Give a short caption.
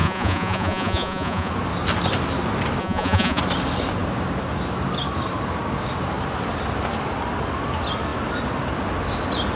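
Urban background ambience.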